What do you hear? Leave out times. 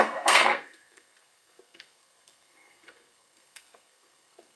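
Metal hand tools clinking and clattering: wrenches, vise grips and a carriage bolt and nut being handled.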